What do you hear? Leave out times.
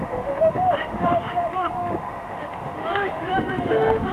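Many voices of rugby players and spectators shouting and calling at a distance during a scrum, overlapping in short calls throughout.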